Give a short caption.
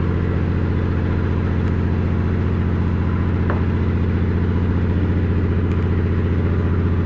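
Steady low machine hum, even and unchanging throughout.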